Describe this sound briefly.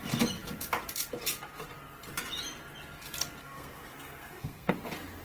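Steel putty knife scraping old white paint off a wooden coffee table, in short, sharp strokes at irregular intervals with a few knocks of the blade.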